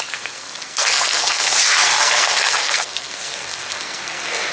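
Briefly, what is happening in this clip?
Duck curry boiling in a wide aluminium kadai.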